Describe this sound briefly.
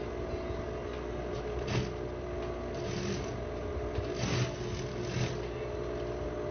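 Electric sewing machine running steadily, stitching a seam through cotton fabric.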